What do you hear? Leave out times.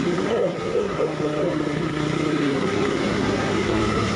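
Small ATV engine running steadily at a fairly even speed as the quad is ridden, with short, rising-and-falling voice sounds over it now and then.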